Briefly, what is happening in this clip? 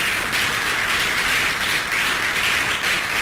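Audience applauding: dense, steady clapping that breaks out suddenly and holds at an even level.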